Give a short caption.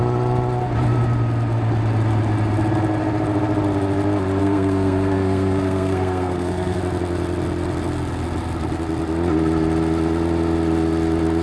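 Suzuki GSX-R750 sport bike's inline-four engine running under way.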